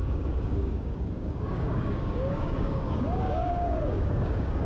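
Zamperla Disk'o Coaster ride in motion: a steady low rumble of the spinning disc running along its track, mixed with wind rushing over the microphone.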